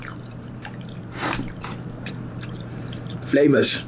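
Someone eating pepper soup with rice: scattered light clicks of a fork against the bowl and wet mouth sounds while eating, over a steady low hum.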